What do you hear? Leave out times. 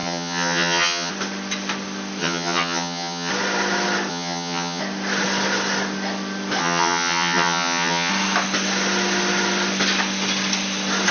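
Filotec auto-load CNC scoring machine running as it handles printed circuit board panels: a steady hum under continuous mechanical noise.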